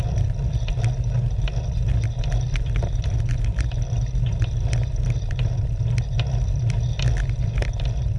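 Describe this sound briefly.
Wind buffeting and road rumble on a road bike's handlebar-mounted action camera while riding: a steady low rumble with frequent small clicks and rattles from the mount.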